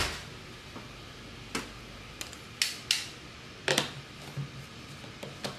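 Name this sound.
shaker bottle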